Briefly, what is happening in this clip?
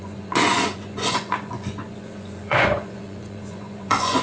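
Kitchen knife slicing carrots on a bamboo cutting board: about six separate, irregular knocks of the blade striking the board.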